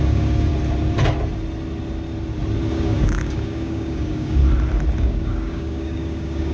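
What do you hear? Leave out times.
Diesel engine of a Volvo ECR88D mini excavator running steadily while digging.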